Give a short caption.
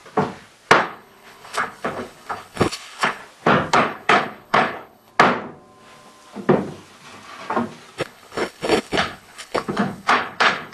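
Rubber mallet knocking on the pine boards of a wooden bed frame.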